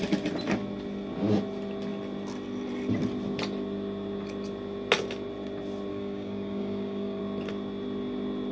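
Industrial sewing machine stitching briefly, then stopping right at the start. A steady electric hum follows, broken by a few sharp clicks, the loudest about four and a half seconds in, as the satin fabric and thread are handled at the machine.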